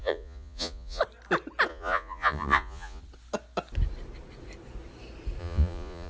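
A cat giving a rapid run of about a dozen short meows over the first few seconds. Then, from about four seconds in, a low rumbling.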